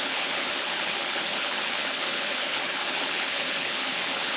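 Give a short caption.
CNC milling machine contour-milling a copper electrode with small carbide end mills: a steady, even hiss that carries most of its energy high up and does not change.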